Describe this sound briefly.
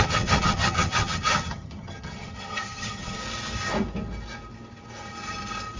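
Coarse salt scrubbed around a cast iron skillet with a green scouring pad: fast, continuous scraping strokes.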